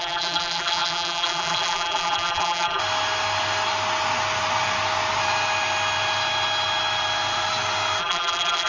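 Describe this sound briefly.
Makita RT0700C trim router, running as a CNC spindle, milling 8 mm plywood: a steady high motor whine over the rasp of the bit cutting wood.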